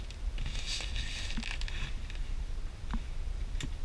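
Cloth and fabric rustling and rubbing as a chamois-like pad is worked in against a fabric cover on a wooden dinghy's gunwale, with a few small sharp clicks, over a low steady rumble.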